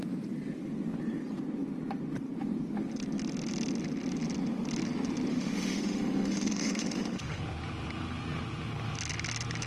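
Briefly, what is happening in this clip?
Steady engine and road noise inside a moving Hyundai Getz's cabin.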